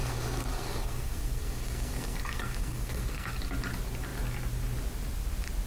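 Raspberry lambic being poured from a small glass bottle into a tall beer glass: a faint trickle and drips of liquid.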